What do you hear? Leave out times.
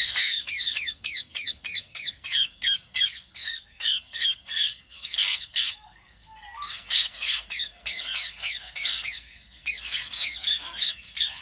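Rose-ringed parakeets squawking.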